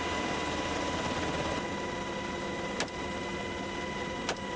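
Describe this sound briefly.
Steady engine and rotor noise of a military helicopter in flight, heard from its open door, broken by rifle shots.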